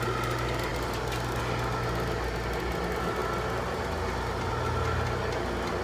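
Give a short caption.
Electric motor of a motorized retractable awning running steadily as the awning extends on its folding arms: a constant hum with a faint higher whine.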